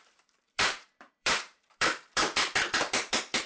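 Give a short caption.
Tiberius T8.1 CO2 paintball marker firing breaker balls into a plaster-and-silicone head target.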